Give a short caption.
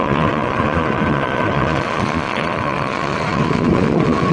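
Double-decker buses driving past at close range, engines running as they pass and pull through a junction, with road and traffic noise.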